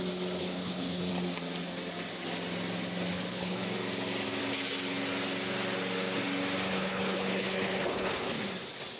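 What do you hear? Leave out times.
MTD 38 lawn tractor engine running steadily.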